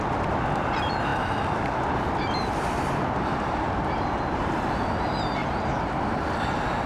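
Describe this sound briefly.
Gulls giving short calls now and then over a steady low rumble and hiss.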